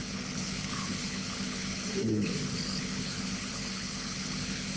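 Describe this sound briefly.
Steady night ambience through a wildlife camera's microphone: constant hiss and a faint hum, with faint high chirps repeating throughout.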